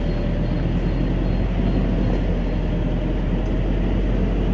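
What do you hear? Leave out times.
Toyota 4x4 rolling slowly down a steep dirt track, heard from inside the cab: a steady engine and drivetrain drone under road noise.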